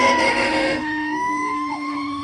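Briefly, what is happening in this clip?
Fire engine sirens.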